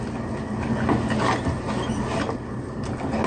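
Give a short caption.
Pork sinigang broth simmering in a pot: faint, irregular bubbling and small pops.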